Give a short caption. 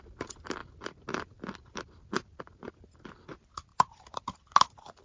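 Close-miked crunching and chewing of bites of white chalk: a dense run of sharp crunches in clusters, with short pauses between bites.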